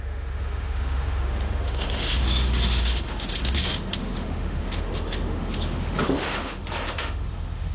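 Steel tie-down chains clinking and rattling as they are handled: a run of sharp metallic clinks over a steady low rumble.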